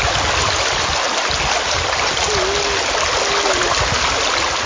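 Shallow, clear river water running steadily over a gravel bed, with the rush of the current around a wading child's legs.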